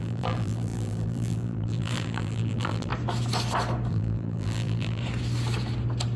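Pages of a hardcover picture book being turned and handled: short bursts of paper rustling and flapping several times, over a steady low hum.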